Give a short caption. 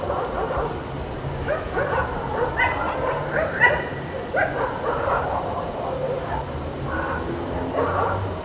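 Night ambience: crickets chirping steadily, with scattered distant dog barks throughout.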